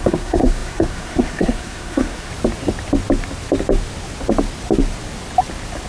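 An irregular series of short underwater knocks and clicks, about twenty over five seconds, picked up by a camera resting on the lake bed.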